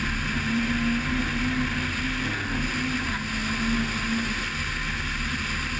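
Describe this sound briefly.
Toyota Starlet rally car's engine running hard at high revs on a snowy stage, its pitch wavering up and down, over a steady rush of wind and tyre noise.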